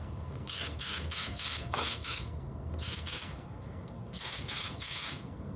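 Aerosol can of Gumout carb and choke cleaner sprayed onto brake rotors in short hissing squirts, about nine in three quick clusters.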